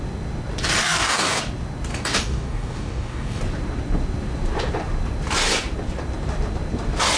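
Straps on a patient standing frame being pulled open: four short rasping sounds, the longest about a second in, a brief one near two seconds, and two more near five and a half and seven seconds.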